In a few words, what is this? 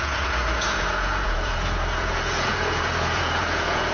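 car engine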